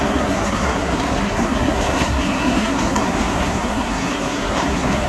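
A hand squishing raw chicken pieces through a wet yogurt marinade in a bowl, with faint scattered wet squelches over a steady low background rumble.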